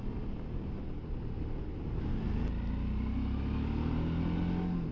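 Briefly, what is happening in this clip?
Suzuki V-Strom DL650 XT's 645 cc V-twin engine running under way, its revs rising and falling over and over as the throttle opens and closes.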